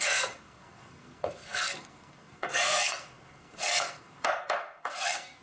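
Knife blade scraping minced garlic off a wooden cutting board, in repeated short strokes about one a second, with two sharp taps about four and a half seconds in.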